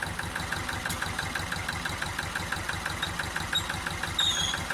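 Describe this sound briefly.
Zetor 25A tractor's two-cylinder diesel engine idling with a steady, even beat.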